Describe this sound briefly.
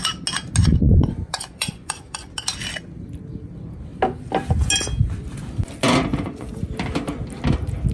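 A utensil clinking and scraping against a ceramic bowl and dishes clattering on a metal baking tray as chili paste is spooned out, a run of sharp clinks.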